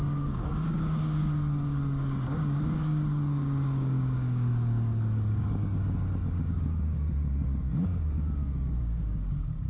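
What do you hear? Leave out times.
Yamaha FZ-09's inline three-cylinder engine through a full Akrapovič exhaust, heard from the rider's seat on the move.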